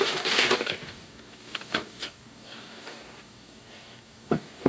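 Tissue paper rustling as a pair of leather sneakers is lifted out of its box, followed by a few light clicks and two short knocks near the end.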